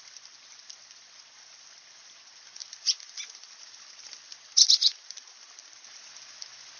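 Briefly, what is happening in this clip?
American robins bathing in a shallow stream: brief bursts of splashing and wing-fluttering.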